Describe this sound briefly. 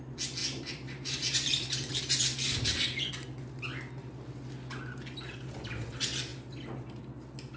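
Small pet parrot chewing and tearing at a toy cart made of painted wooden craft sticks.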